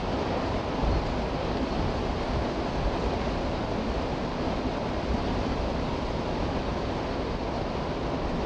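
Steady rainfall, an even hiss with no breaks or thunder claps.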